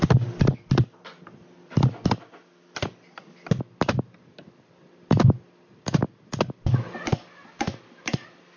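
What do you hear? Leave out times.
Tools working a wooden drawer box: a long run of sharp, separate knocks from a hammer tapping the wooden bottom panel into place and from nail-gun shots.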